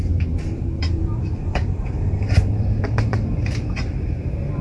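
Light clicks and taps of hands fitting the top rail of a Humvee X-door window frame onto the window panel, with one sharper knock about two and a half seconds in, over a low steady hum.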